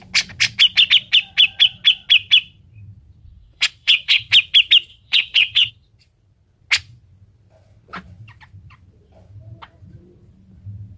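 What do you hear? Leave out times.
Grey-cheeked bulbul (cucak jenggot) calling with sharp, clipped notes.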